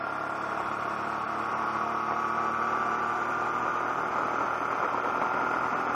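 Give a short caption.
Honda NT700V's V-twin engine running at road speed over a steady rush of wind and road noise. Its pitch rises and falls slowly as the throttle changes.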